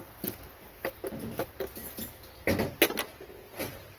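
Irregular small clicks and scrapes of a screwdriver working the hose clamp on a radiator vent hose, with a cluster of louder knocks a little past two seconds in.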